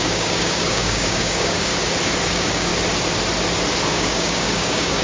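Artificial waterfall on a mini golf course, water rushing in an even, unbroken hiss.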